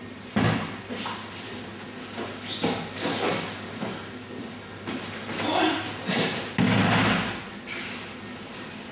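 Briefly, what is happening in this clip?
A person thrown onto a tatami mat in aikido practice.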